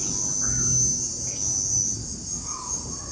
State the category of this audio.
Soundscapes > Nature